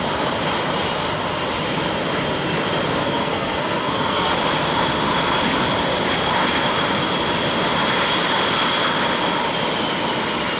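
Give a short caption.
Jet engines of Blue Angels F/A-18 Super Hornets running at taxi power as the jets pass one after another: a steady, loud jet rush with a high turbine whine that slides up and down in pitch.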